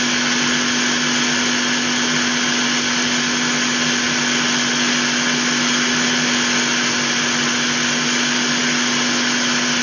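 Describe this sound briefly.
Maharaja Whiteline mixer grinder running with its small steel jar, grinding dried tomato pieces into fine powder: a loud, steady motor whine.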